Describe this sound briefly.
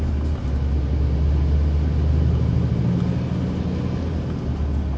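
Heavy truck engine and cab noise while driving.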